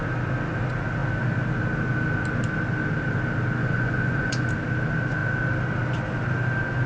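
Steady room hum of a running desktop computer with a high, even whine, broken by a few quick mouse clicks, two pairs around two and a half and four and a half seconds in and one more shortly after.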